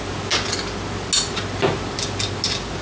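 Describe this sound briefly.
Small clicks and taps of hand-fitting metal screws and brass standoffs to a small circuit board: irregular ticks and knocks.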